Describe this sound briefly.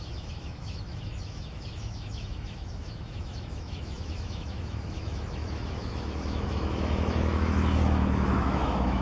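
Outdoor ambience of continuous fast high chirping from small birds or insects.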